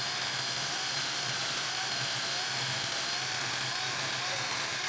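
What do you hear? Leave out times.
Corded angle grinder fitted with a chainsaw bar attachment, running and cutting into a wooden plank to thin it down.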